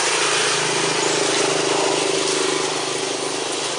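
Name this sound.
vehicle engine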